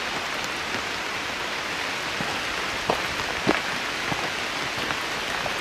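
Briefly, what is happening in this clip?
Steady rain falling on forest leaves and undergrowth.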